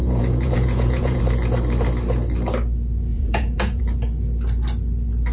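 Sears Kenmore 1802 sewing machine running, sewing a straight seam at its longest stitch length, for about three seconds, then stopping. A few sharp clicks and knocks follow as the machine and fabric are handled, the loudest about four and a half seconds in.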